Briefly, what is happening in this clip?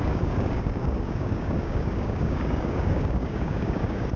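Wind buffeting a motorcycle-mounted microphone over the steady running of the motorcycle's engine and its tyres on a gravel road.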